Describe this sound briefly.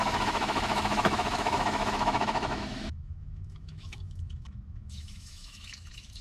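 Chicken breast sizzling in a frying pan.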